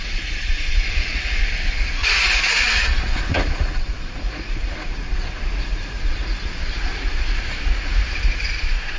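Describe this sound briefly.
Rushing wind on the handlebar camera and road-bike tyres hissing on wet asphalt. A minibus overtakes close by.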